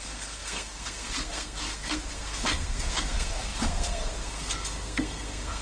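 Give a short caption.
Cloth rag rubbing over a small threaded metal workpiece held in a lathe chuck, with scattered light clicks and taps of fingers on the metal.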